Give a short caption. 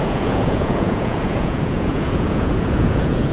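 Ocean surf washing up a sand beach.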